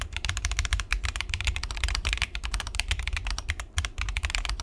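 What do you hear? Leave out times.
Fast typing on a newly built Corne (crkbd) split mechanical keyboard: a dense, steady run of key clacks, broken by a couple of brief pauses.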